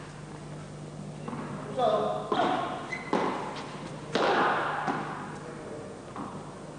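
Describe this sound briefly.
A padel rally.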